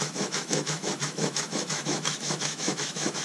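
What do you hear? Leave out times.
Brass scale plate being scoured with rapid back-and-forth strokes of an abrasive pad, a dry scratchy rubbing.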